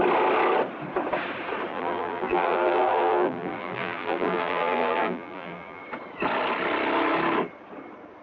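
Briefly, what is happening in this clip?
Car assembly line noise.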